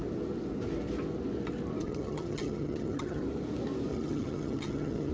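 Street-food stall cooking noise: a steady low roar with sharp clicks and taps of utensils several times, and a low hum coming in about three seconds in.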